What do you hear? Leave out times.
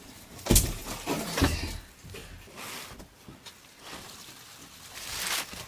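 A large plastic water tank being wrestled out of a wooden boat's bilge, knocking and scraping against the framing.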